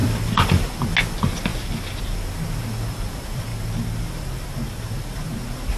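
Folded paper card and crafting supplies being handled on a cutting mat: a few light clicks in the first second and a half, then quiet room tone with a faint low hum.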